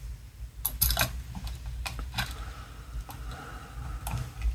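A handful of faint, sharp clicks from a tiny screwdriver tip prying and ticking against the edge of a small plastic camera housing, over near silence.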